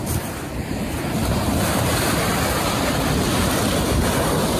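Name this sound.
sea waves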